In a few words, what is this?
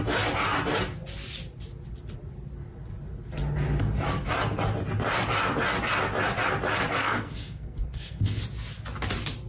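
pencil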